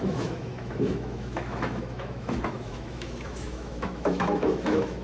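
Scattered light knocks and clatter of trays and tableware being set on a countertop, over a steady low hum, with faint voices in the second half.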